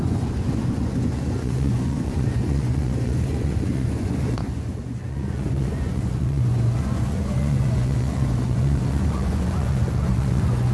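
Outboard-motor boat underway: a steady engine drone with water rushing and splashing past the hull and wind buffeting the microphone. The engine sound drops briefly about halfway through, then comes back up.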